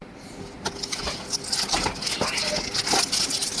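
Cardboard phone box being opened and a phone in a clear plastic bag pulled out: crinkling plastic and scraping cardboard with a run of small clicks, busiest near the end.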